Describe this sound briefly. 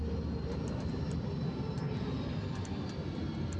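LiAZ 5292.65-03 bus heard from inside the passenger cabin: a deep engine and drivetrain rumble with road noise as the bus pulls away.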